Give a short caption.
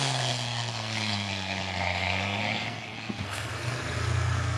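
A Nissan Patrol 160-series 4x4 engine revving hard under load on a steep dirt climb.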